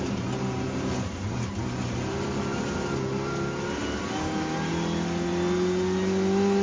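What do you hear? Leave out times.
Hillman Imp's rear-mounted four-cylinder engine heard from inside the cabin while racing on ice. It revs up in pitch under acceleration and falls back at each lift or gear change, several times over.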